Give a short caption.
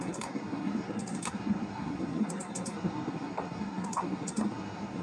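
Computer mouse clicking, short sharp clicks in several small clusters, over a faint steady hum.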